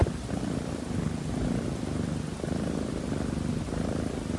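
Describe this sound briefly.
A sleeping tabby kitten purring faintly and steadily, the purr swelling and easing in a slow, regular rhythm with its breathing.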